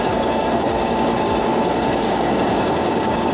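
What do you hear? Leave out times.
Baby Lock Joy sewing machine running at a steady speed, sewing a tricot (triple zigzag) stitch.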